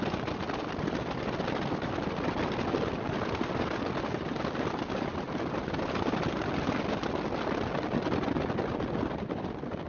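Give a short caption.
Bass boat running at speed on open water: a steady rush of wind on the microphone over the outboard motor.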